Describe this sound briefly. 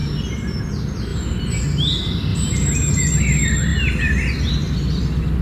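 Several birds chirping and calling, with many short call notes and fast rattling trills coming and going, over a faint low steady hum.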